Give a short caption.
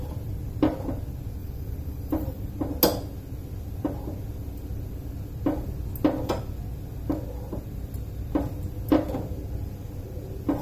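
Long steel kitchen tongs (chimta) clicking and tapping against the gas burner's pan support as a roti is turned and lifted over the open flame. The clicks come sharp and irregular, about fifteen in all.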